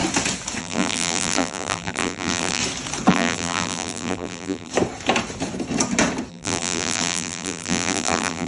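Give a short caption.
Clear plastic wrapping bag crinkling and rustling as it is pulled off a printer, in irregular crackles with frequent sharp snaps.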